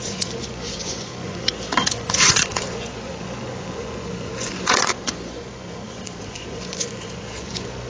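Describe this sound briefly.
Hands handling polyurethane sway bar bushings and working silicone grease into them: scattered light clicks, scrapes and rustles.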